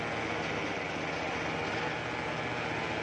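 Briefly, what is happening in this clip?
Homemade table-mounted circular saw ripping coconut-wood planks.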